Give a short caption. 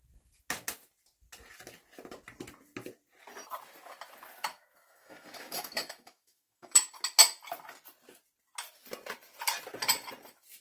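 Dishes, pots and utensils being handled.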